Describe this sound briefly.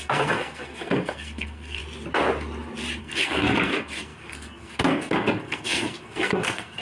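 Irregular knocks and clatter of rigid plastic paver moulds being handled and knocked against a hard surface to free freshly cast concrete interlock pavers, with the pavers clacking as they are set down.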